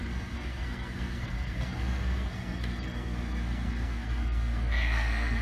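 2013 Ford F-150's engine idling, a steady low hum heard from inside the cab. A faint high tone joins in near the end.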